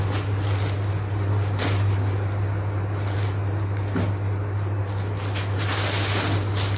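Folded sarees being lifted and shifted by hand: cloth rustling with a couple of soft knocks, and a louder stretch of rustling near the end, over a steady low hum.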